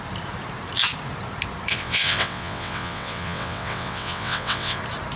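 A few light clicks and taps of small metal parts being handled: the governor solenoid body and its screws being lined up against the transmission valve body. One tap comes about a second in, a couple more around two seconds in, and a faint one near the end.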